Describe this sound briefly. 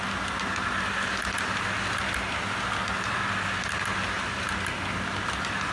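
Model train piggyback flatcars rolling past on track, wheels clicking irregularly over rail joints over a steady rolling hum.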